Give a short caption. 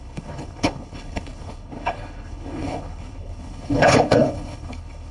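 Rustling and scraping from a sack and a shovel being handled on stony ground.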